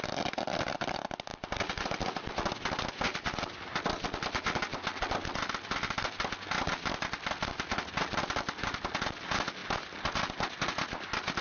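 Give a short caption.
A firecracker celebration roll going off: a long, rapid, continuous chain of sharp bangs.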